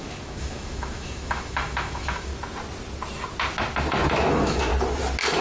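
Chalk tapping and scratching on a small chalkboard while a tree is drawn: scattered short ticks that come thicker about halfway through, with one sharper tap near the end.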